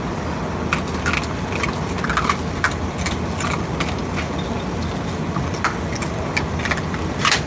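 Scattered light clicks and taps as a raccoon climbs a metal pole and picks at dry food in a plastic tray. The sharpest tap comes a little past two-thirds of the way through.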